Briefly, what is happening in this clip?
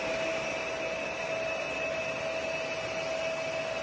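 Giana heavy-duty lathe running with its carriage travelling under power feed at maximum feed rate: a steady mechanical hum with a steady whine over it.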